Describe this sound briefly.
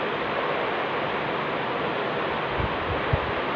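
A steady, even hiss of background noise.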